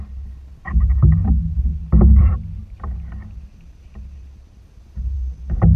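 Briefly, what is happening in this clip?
Paddle and water sounds around a skin-on-frame canoe.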